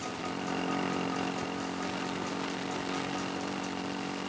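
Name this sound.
car engine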